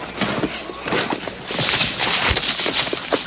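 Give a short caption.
Horse hooves thudding irregularly on corral dirt as a rider works a bucking horse, with short shouts now and then.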